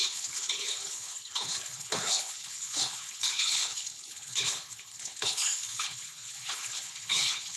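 Sliced sausage and scrambled egg sizzling in hot oil in a wok, with a metal spatula scraping and stirring against the wok at irregular strokes every second or so.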